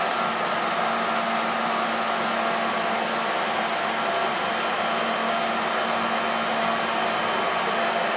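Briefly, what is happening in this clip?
Stationary FS E.402B electric locomotive running its cooling blowers: a steady whirring with a constant electrical hum and a few held tones, unchanging throughout.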